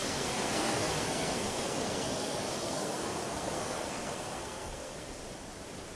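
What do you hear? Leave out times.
Surf on a sandy beach.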